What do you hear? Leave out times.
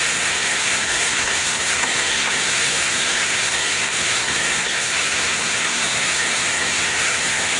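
Band sawmill running steadily: a continuous machine hum with the even hiss of the band saw blade and feed through the log.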